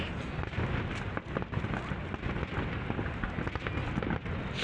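Aerial fireworks shells bursting in a dense barrage of bangs and crackle.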